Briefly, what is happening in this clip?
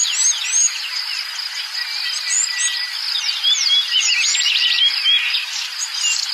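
Natural savanna ambience.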